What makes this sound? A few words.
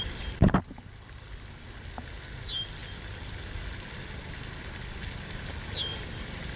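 bird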